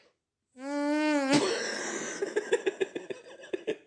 Sound effects > Human sounds and actions
fart question mark sound funny tried by an full UNprofessional
i looked for a questionmark fart-sound but i only found one... so i tried to create one by myself, i totally failed, but: i hope it inspires others to create a nice questionfart which i can use for one of my fun-vids in which two persons talk with eachother by farts... ... likewise as me and a friend did many years ago in a lunchroom ( only 3 words each, of which my friend by accident started with a questionsound so i "had to" reply which was easy because i started laughing so my guts started to rumble anyway.... ) so: a questionmarkfart ends with a higher tone... > can somebody help me ? yes: with this "?fart" ... ... i know ya advise mental help alsio ... ha ha haha ha ha ... ha...
humor, funny, trials, laugh, trial-attempts, flatulation, voice, unprofessional, laughing, trial, stupid, attempt, attempts, trying, weird, fart, questionmark, gas, question, virgin